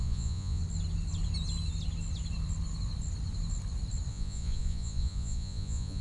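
Outdoor morning ambience: a steady, high, slightly pulsing insect chorus over a low rumble, with a few short bird chirps about one and a half seconds in.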